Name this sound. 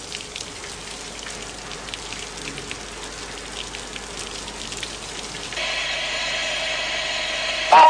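steam locomotive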